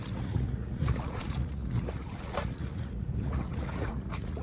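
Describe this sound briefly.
Wind rumbling on the microphone over small waves lapping among shoreline rocks, with a few brief splashes.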